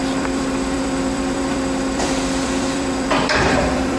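Hyundai WIA F400 vertical machining center running with a steady mechanical hum after a tool change. A knock comes about three seconds in, after which the hum's pitch shifts.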